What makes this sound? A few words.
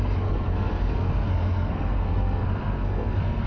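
background rumble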